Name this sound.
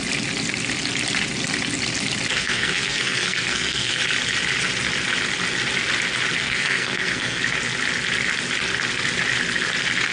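frying meatballs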